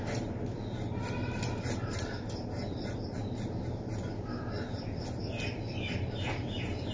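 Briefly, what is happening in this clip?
A raw potato being cut on an upright floor blade (boti).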